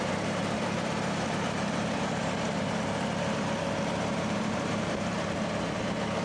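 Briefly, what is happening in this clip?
Vanden Plas Princess 4-Litre R's Rolls-Royce 3.9-litre straight-six being started: a brief crank.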